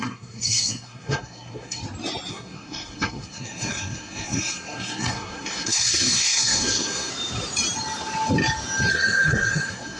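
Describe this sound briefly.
Freight train rolling past at close range: the wheels of covered hopper wagons knock and clank irregularly over the rail joints.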